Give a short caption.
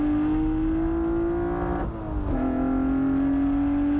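Alfa Romeo SZ's 3.5-litre V6 heard from inside the cabin at racing speed, the revs climbing and falling through the corners. Several gear changes break the note, each a sudden step in pitch.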